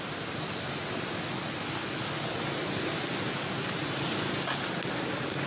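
Steady outdoor background noise with a low rumble and a thin, high, steady tone above it. A few sharp clicks come near the end.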